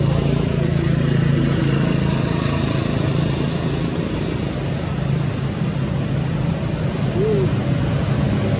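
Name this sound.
traffic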